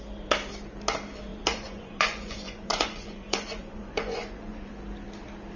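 Metal spoon knocking against the rim of a blender jar, about eight sharp taps roughly every half second, knocking out the last of the blended mango purée; the taps stop about four seconds in. A faint steady hum sits underneath.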